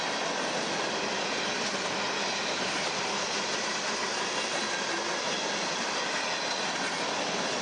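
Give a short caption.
Coal hopper cars of a BNSF freight train rolling past at speed, their steel wheels on the rails making a loud, steady rush that does not let up.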